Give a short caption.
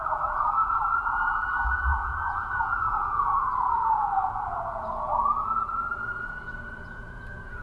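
Police siren wailing.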